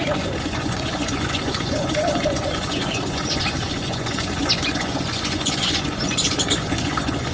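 House sparrows giving scattered short chirps over a steady rushing background noise.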